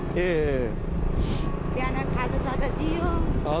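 A KTM 200 Duke motorcycle's single-cylinder engine running steadily under way, with road and wind rumble, beneath voices talking.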